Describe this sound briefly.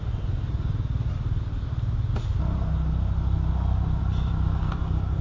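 A steady low rumble with a few sharp clicks of metal tongs handling pork ribs on a charcoal grill grate.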